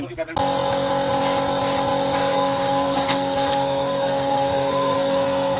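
Steady machine hum with several fixed pitches and a noisy hiss, starting about half a second in and cutting off suddenly at the end.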